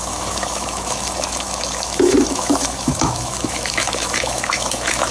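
Flour poured from a cup into melted butter and ground walnuts bubbling in a metal pot, then stirred in with a wooden spoon. A steady hiss gives way to fine crackling from the hot butter, with two louder knocks against the pot about halfway through.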